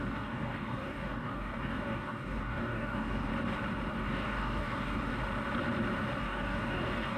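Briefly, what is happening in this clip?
Steady rush of wind over a camera mounted on a hang glider in flight, with a constant hum running through it.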